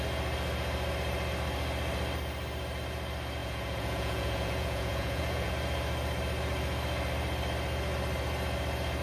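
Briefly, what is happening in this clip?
A motor runs steadily with a low hum.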